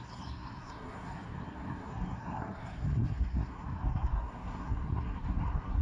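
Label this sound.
handling noise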